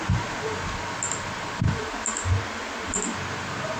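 A handful of faint computer mouse clicks, irregularly spaced, over quiet room tone.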